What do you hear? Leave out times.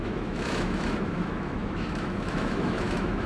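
Adtranz M-4 Market-Frankford Line elevated train approaching, its rumble growing steadily louder.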